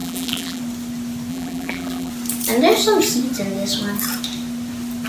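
Close-up eating sounds of people chewing fried chicken: small wet mouth clicks and smacks, with a short mumbled voice about halfway through. A steady low hum runs underneath.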